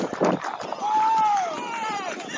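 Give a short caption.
Football players shouting and calling to one another across the pitch during play, several voices overlapping.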